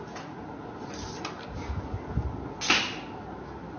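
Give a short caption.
Placemats being handled and laid down on a wooden table: soft knocks and brushing.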